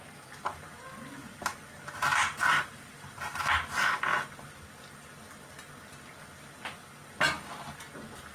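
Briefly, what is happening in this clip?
Kitchen knife chopping on a wooden cutting board: a dozen or so sharp, irregular chops, some in quick pairs, with long pauses between them.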